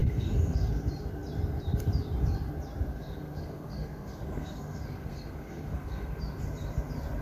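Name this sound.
bird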